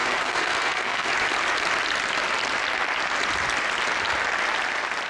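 Audience applauding steadily, dense clapping that fades away near the end.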